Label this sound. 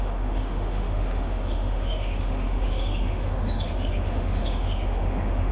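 bird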